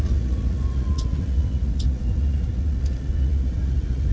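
Camper van's engine and road rumble heard from inside the cab while driving slowly, with a few short clicks.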